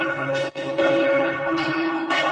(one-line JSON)
{"title": "Rue de l'Église, Longny les Villages, France - Longny-au-Perche au Perche - Église St-Martin", "date": "2020-02-20 10:30:00", "description": "Longny-au-Perche au Perche (Orne)\nÉglise St-Martin\nLe Glas", "latitude": "48.53", "longitude": "0.75", "altitude": "169", "timezone": "Europe/Paris"}